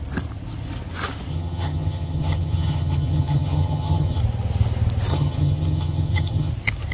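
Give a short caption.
A macaque chewing food.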